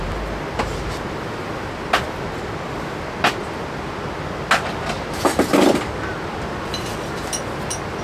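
Small decor items being set down and moved around on wooden shelves and a wooden crate: single light knocks every second or so, then a quick cluster of clatters about five and a half seconds in, over a steady background hiss.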